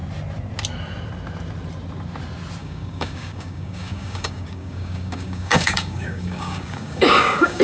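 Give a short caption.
Hand tools and plastic trim being worked in a car's engine bay: scattered light clicks and knocks from a screwdriver and ratchet on the plastic fuel-rail cover.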